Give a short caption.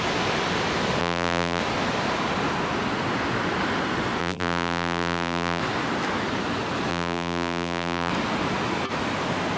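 Steady rushing of Vettisfossen, a tall free-falling plunge waterfall, its water crashing into the gorge below in an unbroken roar of white noise.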